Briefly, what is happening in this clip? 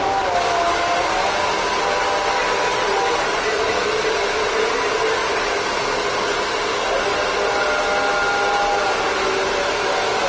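Steady, loud rushing hiss of a small electric blower, starting abruptly with a click, with faint held tones beneath it.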